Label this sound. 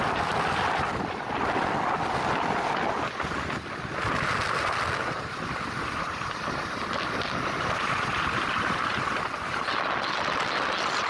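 wind noise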